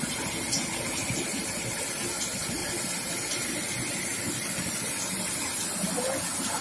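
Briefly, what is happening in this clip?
Motor-driven stone flour mill (atta chakki) running steadily, its millstones grinding wheat grain into flour.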